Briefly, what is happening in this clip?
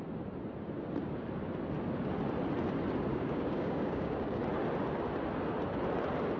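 Wind rushing over the microphone.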